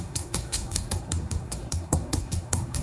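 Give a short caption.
Kitchen utensils knocking and scraping against dishes.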